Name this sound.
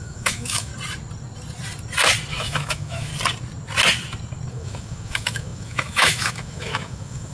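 bamboo chopping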